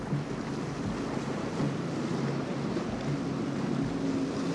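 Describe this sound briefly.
Strong wind buffeting the microphone over choppy water, a steady rushing noise, with a faint low hum underneath.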